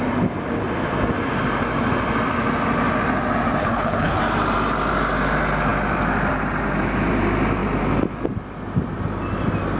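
Double-deck InterCity passenger coaches rolling past on the track: a steady rumble of wheels and running gear, easing for a moment about two-thirds of the way through, with faint high wavering squeals near the end.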